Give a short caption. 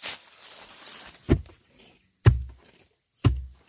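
A long-handled digging tool chopping into soil and roots at the base of a tree.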